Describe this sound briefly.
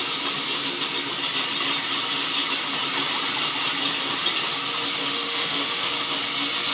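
Band sawmill running steadily.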